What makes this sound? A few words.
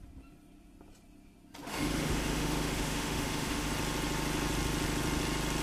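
sewing machine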